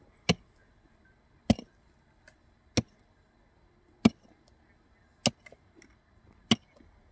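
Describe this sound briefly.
A small hand pick striking rocky, stony soil.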